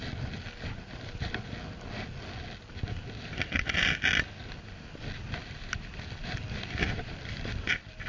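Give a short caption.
Footsteps crunching and scraping on wet, slushy paving close to the microphone, irregular and coming in clusters, over a steady low outdoor background.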